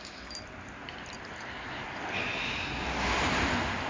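A road vehicle passing by, its noise swelling through the second half and loudest near the end. A few faint jingles of a small collar bell come in the first second.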